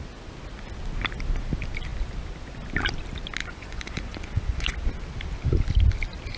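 Underwater water noise picked up through a GoPro's waterproof housing while snorkeling: a low, muffled rumble of moving water from swimming and fin kicks, with scattered short clicks and a few heavier low thumps of water around five and a half seconds in.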